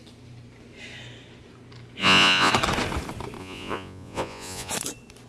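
Handling noise close to the microphone: a sudden loud rustling thump about two seconds in, then a string of knocks and clicks as the camera is grabbed and moved.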